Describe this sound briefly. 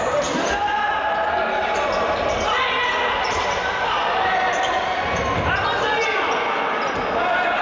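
Futsal ball being kicked and bouncing on a sports hall floor, with overlapping voices of players and spectators carrying through the hall.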